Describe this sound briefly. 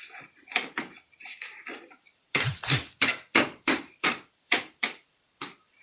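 Crickets chirping steadily, with scattered clicks and taps of plastic motorcycle body panels being handled and pressed into place.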